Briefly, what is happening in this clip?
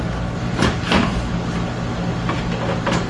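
Irregular clicks and knocks of a hand tool and the plastic radiator fan shroud being fitted and fastened into a Jeep Cherokee XJ's engine bay.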